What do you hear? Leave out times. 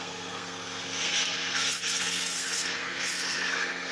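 Espresso machine humming steadily with a cup under the group head.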